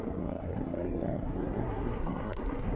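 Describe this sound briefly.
Suzuki GSX-R600 sportbike's inline-four engine under way, shifting up through the gears: the revs climb and step down at each shift.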